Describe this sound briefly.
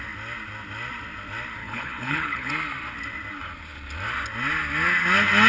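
2022 Ski-Doo Freeride 850 Turbo's two-stroke twin engine revving up and falling back in repeated throttle surges while riding through deep powder.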